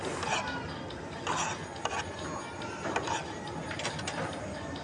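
Metal spoon and fork clinking and scraping against a plate in irregular strokes while eating, over a steady food court background hum.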